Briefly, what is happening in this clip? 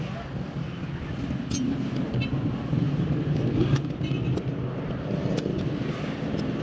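Steady street traffic and rumble, with a few sharp light metal clicks scattered through it as staples are worked out of a motorcycle seat's plastic base.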